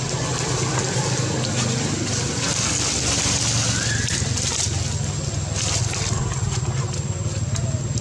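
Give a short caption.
Outdoor ambience: a low steady hum under a thin, steady high whine.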